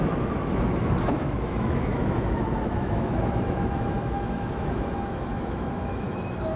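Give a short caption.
Kawasaki R160B subway train at the platform: a short two-tone chime.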